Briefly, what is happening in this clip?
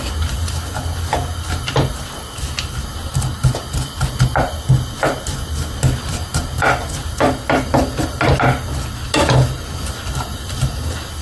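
Wooden spatula knocking and scraping against a frying pan as carrots and onions are stirred, in irregular strokes.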